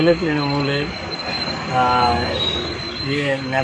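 A man speaking in short phrases, with a steady high-pitched whine behind his voice.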